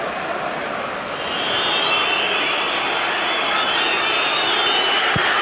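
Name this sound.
stadium crowd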